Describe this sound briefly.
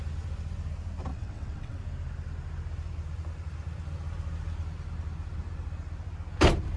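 A Ford F-250's 6.2-litre V8 idling steadily as a low hum.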